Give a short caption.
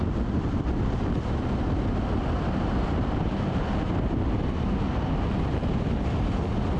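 Steady wind rush over the microphone at highway speed on a KTM 790 Duke motorcycle, with the bike's parallel-twin engine and tyre noise underneath.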